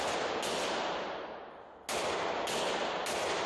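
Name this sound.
pistol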